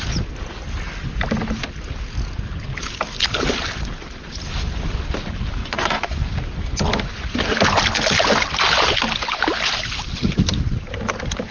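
Wind rumbling on the microphone aboard a fishing kayak, with scattered sharp clicks and knocks of rods, reel and landing net being handled. A louder stretch of clatter and rustling comes about seven to nine seconds in.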